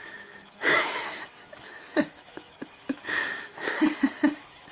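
A person's quiet, breathy laughter: a few soft exhales and short chuckles, with the loudest cluster near the end.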